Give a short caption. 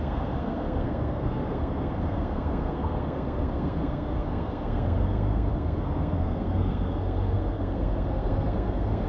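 Continuous road and traffic noise heard from a moving bicycle, with wind rumbling on the microphone.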